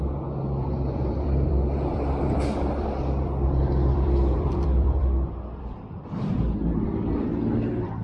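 Motor vehicle engine running close by in street traffic, a low steady hum that drops away about five and a half seconds in, followed by a weaker engine sound. A few short sharp clicks or hisses sound over it.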